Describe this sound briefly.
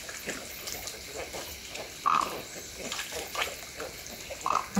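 Flock of wading birds feeding in a shallow pool, giving many short calls.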